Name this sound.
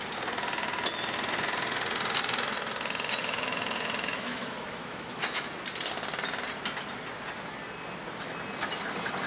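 power hammer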